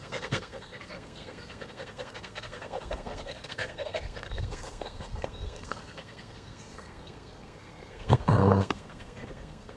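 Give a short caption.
Bernese mountain dog puppy panting. Small birds chirp in short, high, repeated notes in the background.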